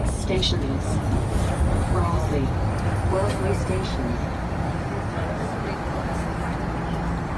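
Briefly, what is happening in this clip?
TTC subway car running between stations: a steady low rumble and rattle from the train, with a few sharp clicks.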